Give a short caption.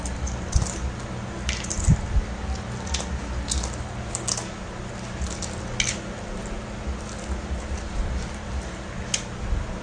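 Boiled duck egg being peeled by hand: small, irregular crackles and clicks of the shell breaking and pulling off, over a low steady hum.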